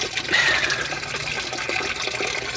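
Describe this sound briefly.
Water trickling steadily in a backyard fish pond, a soft even splashing.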